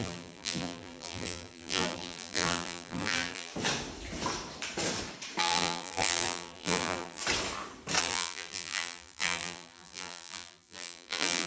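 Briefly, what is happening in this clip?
Footsteps on a gritty, debris-strewn floor, a steady walking pace of sharp scuffing steps.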